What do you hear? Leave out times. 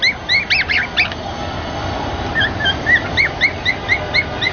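Cockatiels chirping.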